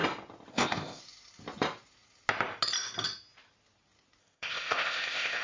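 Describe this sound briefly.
A ladle stirring thick lentil soup in a steel pot, heard in short bursts.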